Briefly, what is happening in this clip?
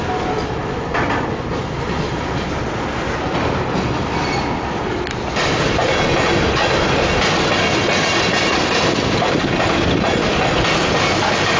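Coal train's gondola cars rolling past, steel wheels clacking over rail joints and crossing track with a steady rumble.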